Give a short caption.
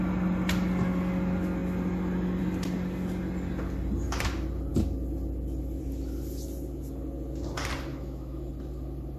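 Frigidaire Professional upright refrigerator and freezer running with a steady low hum made of several constant tones, with a few faint taps.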